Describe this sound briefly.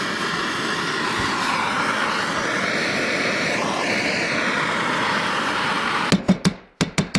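Handheld gas torch flame hissing steadily as it heats the cast-iron end bell of a 1914 F. Bissell electric motor.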